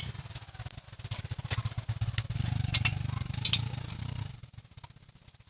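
A motorcycle engine running close by with a rapid low pulsing, growing louder about one and a half seconds in and falling away near the end as it passes. Sharp metallic clicks of a socket wrench on the cylinder head bolts sound over it.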